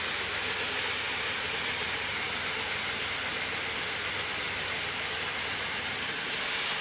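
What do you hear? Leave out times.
Cattlekit silage round baler and film wrapper, driven by an electric motor, running steadily as it wraps a round bale in film.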